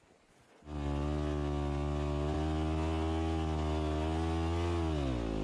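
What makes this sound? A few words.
motorcycle engine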